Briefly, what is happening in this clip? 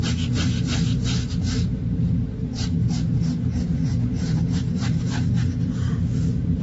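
Pencil scratching on sketchbook paper in faint, quick repeated strokes that come in runs with short pauses.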